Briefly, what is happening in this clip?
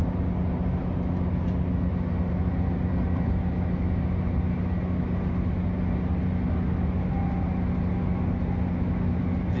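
Running noise inside a Northern Class 170 Turbostar diesel multiple unit on the move: a deep, steady rumble with a few clicks.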